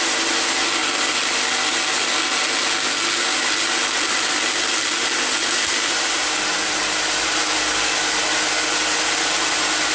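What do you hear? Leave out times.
Electric jigsaw mounted upside down under a bench table, running steadily as its blade saws through a thin wooden strip: a constant motor whine with the rasp of the blade.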